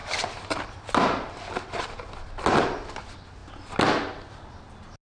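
Cardboard boxes of chainsaw chain handled and set down on a wooden workbench: three sharp knocks with rustling and handling noise between them. The sound cuts off suddenly near the end.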